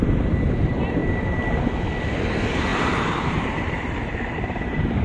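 Aircraft passing over, its engine noise swelling around the middle and then easing off, over a steady rumble of wind on the microphone.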